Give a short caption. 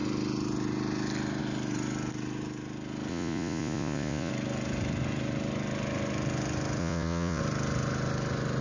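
Small engine-driven water pump running steadily at constant speed, pumping water through hoses into the bag.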